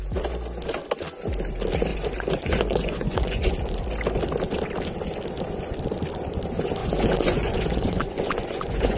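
Mountain bike rolling fast down a rough trail: the bike rattles and clatters in quick irregular knocks over the ground, with a steady low rumble underneath.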